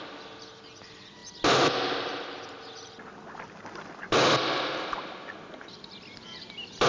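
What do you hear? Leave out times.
Rolls-Royce Spey turbofan running on test in a hush house, loud and steady in three long stretches.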